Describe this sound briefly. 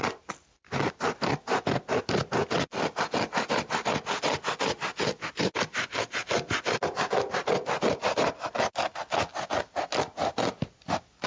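Rapid, repeated scraping strokes as a blade saws through a sneaker's sole and upper, with hands rubbing the shoe's fabric and suede. There are a few short pauses.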